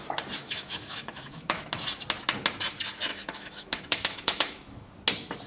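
Chalk writing on a blackboard: a quick, uneven run of sharp taps and scratches as letters are written, with a brief pause about four and a half seconds in.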